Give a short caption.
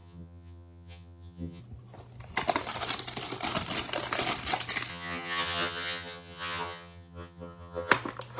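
A hanger box of trading cards being torn open.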